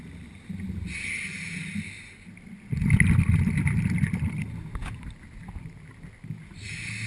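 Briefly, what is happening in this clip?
Scuba diver breathing through a regulator underwater: a hiss on each inhalation.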